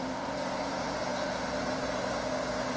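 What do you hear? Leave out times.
Loaded cargo truck's diesel engine running as the truck pulls up the bend and passes close by, with tyres hissing on the wet road.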